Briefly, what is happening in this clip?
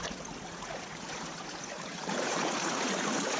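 Small waves lapping and washing over rocks at the water's edge.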